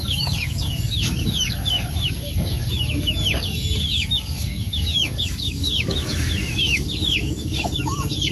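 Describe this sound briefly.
Young chickens peeping: a dense, continuous stream of short, high-pitched, falling cheeps from several birds.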